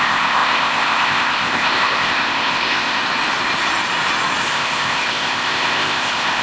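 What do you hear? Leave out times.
Container freight train hauled by a BLS Cargo Re 485 electric locomotive passing close by: a steady rolling noise of the wagons' wheels on the rails that holds level as the long train goes by.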